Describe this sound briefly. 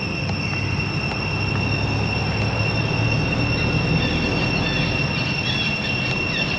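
Steady high-pitched drone of insects.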